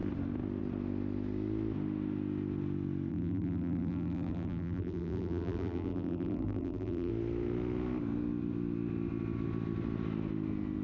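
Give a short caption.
Dirt bike with a loud exhaust being ridden.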